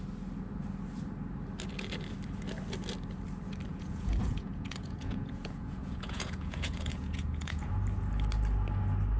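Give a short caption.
A kitten crunching dry cat kibble out of a stainless steel bowl.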